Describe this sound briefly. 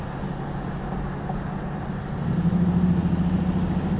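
Engine and tyre noise heard from inside a moving vehicle, the engine's low note shifting up and down in steps.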